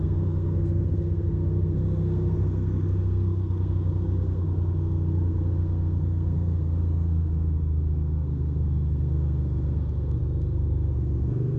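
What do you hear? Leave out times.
2006 Ducati Monster 620's air-cooled L-twin engine running under way at low speed, heard from the rider's seat.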